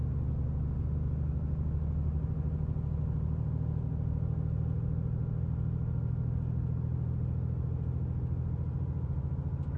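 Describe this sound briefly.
Semi truck's diesel engine droning steadily at highway cruising speed, heard inside the cab, with tyre noise from the wet road underneath.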